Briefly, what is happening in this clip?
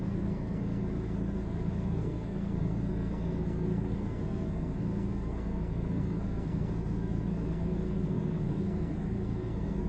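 Mercedes-Benz OM 457 LA inline-six diesel of an O-500MDA articulated bus running at a steady low engine speed.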